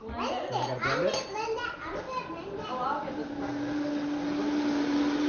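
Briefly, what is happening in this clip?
Countertop blender blending coffee with butter and coconut oil.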